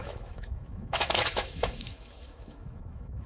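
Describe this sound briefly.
Objects dropped down a chute bursting and smashing on paving tiles.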